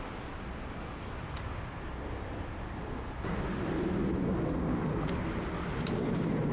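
Distant Airbus A330's twin jet engines spooling up to takeoff thrust for the takeoff roll. A low rumble rises suddenly about three and a half seconds in and keeps growing louder.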